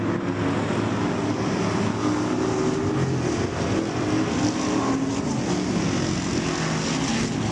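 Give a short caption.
Several factory stock race cars running at racing speed, their engines blending into a loud, continuous drone whose pitch shifts as cars go by.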